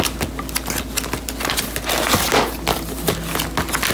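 Plastic photocard binder pages and sleeves crinkling and rustling as they are handled, with one sharp click about two and a half seconds in.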